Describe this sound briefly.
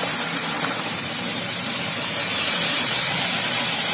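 Hot milk pouring into grated carrots frying in ghee in a metal pan, giving a steady hissing sizzle.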